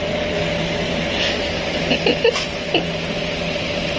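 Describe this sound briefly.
A steady mechanical hum with a constant mid-pitched tone.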